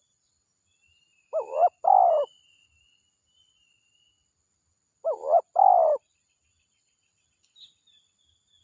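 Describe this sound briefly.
Spotted dove cooing in short repeated phrases.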